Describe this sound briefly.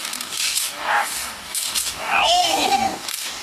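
Sharp cracks of a decoy's agitation stick during Belgian Malinois bite work, about seven or eight at uneven intervals, mixed with loud shouts from the decoy.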